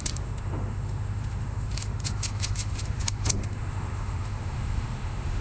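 Ratchet strap being cranked tight on a truck load: a couple of sharp metal clicks near the start, then a quick run of about eight clicks around the middle, over a steady low rumble.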